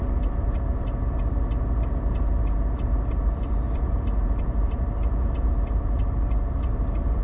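Heavily loaded semi truck running at highway speed, heard from inside the cab: a steady low engine and road drone, with a faint, fast, regular ticking over it.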